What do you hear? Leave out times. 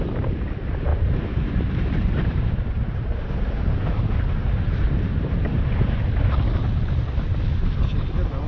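Wind buffeting the microphone in flight under a paraglider: a steady, heavy low rumble of rushing air.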